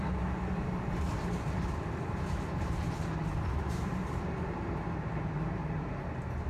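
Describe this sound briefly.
City transit bus heard from inside the passenger cabin.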